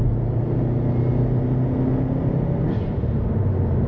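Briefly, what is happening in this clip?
2018 Subaru STI's turbocharged flat-four engine and road noise heard from inside the cabin, cruising at a steady drone. The engine is running smoothly again after a misplaced fuel-pump O-ring was fixed.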